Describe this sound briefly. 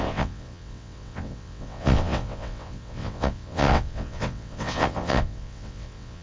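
Clicks and knocks of a pickup's plastic door trim and interior handle parts being handled and fitted.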